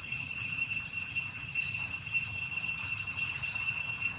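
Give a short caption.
Steady, high-pitched insect chorus: a continuous shrill drone held at a few fixed pitches, unbroken throughout.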